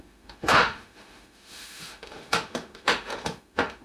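The front latch of a DeWalt plastic tool box snapping shut with one sharp, loud clack about a second in. A few lighter plastic clicks and knocks follow as the latches on the lid are worked.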